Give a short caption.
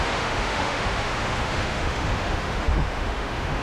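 Ocean waves washing against the rocky shore, a steady rush, with wind rumbling on the microphone.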